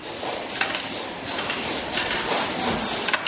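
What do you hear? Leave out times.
Workshop machinery clattering: irregular clicks and knocks from bag-making machines over a steady mechanical din.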